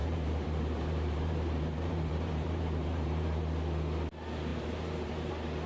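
Steady low engine drone from a train at the platform. It cuts out for an instant about four seconds in, then carries on slightly quieter.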